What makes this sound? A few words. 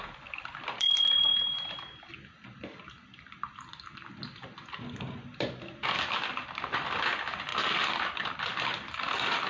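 liquid pouring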